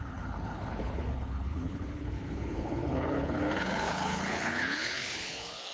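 Ford Mustang accelerating hard past, its engine revving up in pitch and getting louder as it goes by, then fading as it pulls away.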